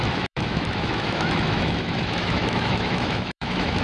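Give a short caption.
Engine of a home-built, propeller-driven amphibious craft running steadily as the craft moves on water, a loud engine drone over rushing noise. For much of the time the drone holds one pitch.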